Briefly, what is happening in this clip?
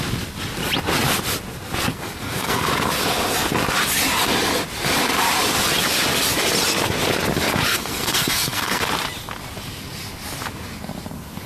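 Nylon sleeping gear rustling and crinkling as it is handled, rolled and pressed down, with scattered clicks.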